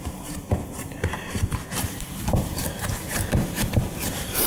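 A few soft, scattered thumps and knocks as hands press bread dough down into a metal loaf pan, with a brief rushing noise near the end.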